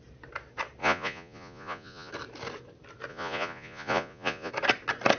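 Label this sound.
cardboard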